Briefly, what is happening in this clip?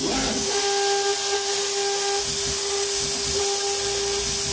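CNC router spindle spinning up with a rising whine, holding a steady high whine while a 1/32 in two-flute ball end mill engraves an aluminium plate.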